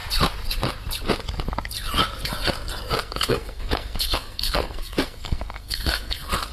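Shaved ice with frozen passion fruit crunching as it is chewed and as a metal spoon digs into it: a quick, irregular run of crisp crunches, several a second.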